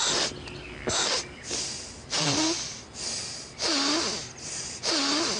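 A person sniffing and snorting hard through the nose in about six short bursts, roughly a second apart, some ending in a brief voiced grunt: an imitation of a muntjac deer's sniffing, closing the nostrils between sniffs.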